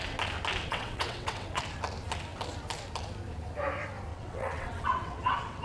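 A run of sharp, even taps, about four a second, stops about three seconds in. Then a dog barks in short yaps.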